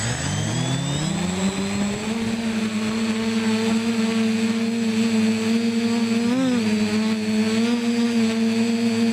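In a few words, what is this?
quadcopter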